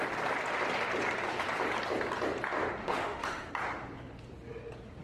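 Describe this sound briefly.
Concert audience applauding.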